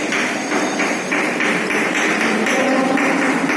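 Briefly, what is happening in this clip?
Chalk on a blackboard.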